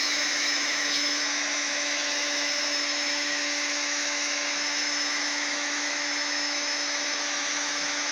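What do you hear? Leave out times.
Router motor of a CNC router spinning a small ball-nose bit through softwood on a finishing pass: a steady, loud whine with a constant hum beneath it.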